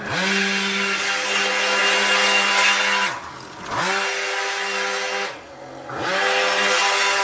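Small petrol power-tool engine running at high revs, the throttle let off and opened again every few seconds, so that the pitch dips and climbs back each time.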